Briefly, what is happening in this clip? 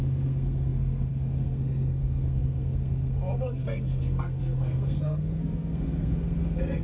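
Car interior noise while driving: a steady low road rumble under a droning engine tone.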